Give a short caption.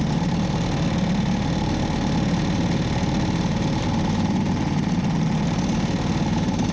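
Cadet-class winged sprint car engine idling steadily in the pits, with no revving.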